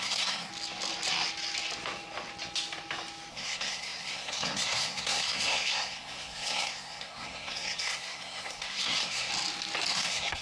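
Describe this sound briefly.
Sewer inspection camera's push cable being pulled back out of the drain line and coiled into its reel: irregular rattling and scraping in uneven surges.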